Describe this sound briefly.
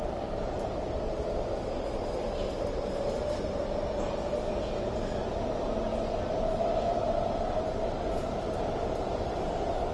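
Inside a moving MTR SP1900 (IKK) electric train in a tunnel: steady rumble of wheels on rail and running noise. A humming tone through it rises slightly in pitch.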